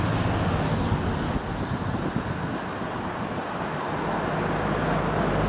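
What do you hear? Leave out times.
Rolls-Royce Trent 700 jet engines of an Air Transat Airbus A330-200 at takeoff power, a steady roar as the airliner climbs away.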